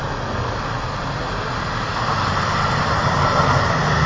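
Land Rover Defender driving along an off-road track, its engine running with a steady low drone that grows slowly louder as the vehicle comes closer.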